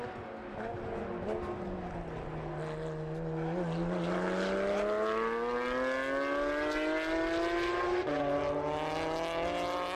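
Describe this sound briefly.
Race car engine on track, heard from trackside: its pitch falls as it slows for a corner.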